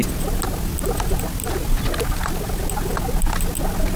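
Irregular clicks of a computer mouse and keyboard, a few a second, with a short low thump just after the start.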